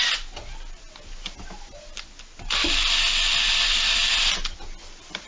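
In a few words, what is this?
cordless drill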